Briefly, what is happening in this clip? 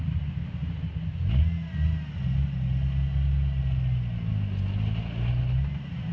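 Jeep Wrangler engine idling and revving in short bursts as the Jeep crawls over boulders, its pitch rising and falling several times.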